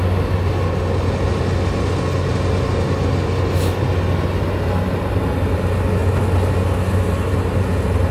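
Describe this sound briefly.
Hyundai crawler excavator's diesel engine running steadily, with an even low drone.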